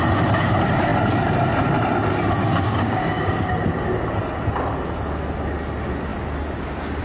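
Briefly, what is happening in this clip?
Karlsruhe high-floor articulated trams running on street track: wheels rumbling and clattering over the rails.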